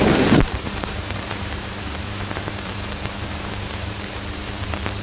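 A sharp click under half a second in, then a faint steady hiss with a low hum: the background noise of an old black-and-white film soundtrack.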